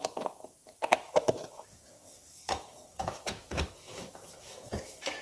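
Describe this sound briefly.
Scattered light clicks and taps of a plastic shaker bottle being handled as its lid is closed.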